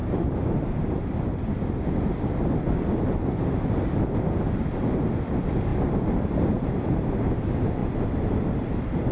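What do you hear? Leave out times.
Ocean surf with a steady, deep rushing roar and no separate crashes standing out.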